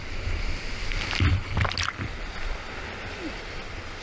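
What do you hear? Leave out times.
Rushing whitewater of a high-volume river around a kayak, heard from close to the water, broken by sharp splashes as waves break over the boat and the camera.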